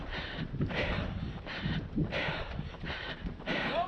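A runner's footfalls on pavement and breathing, picked up close to the running camera in a steady, even rhythm.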